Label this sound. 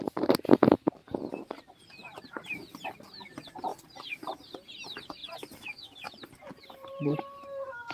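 chicken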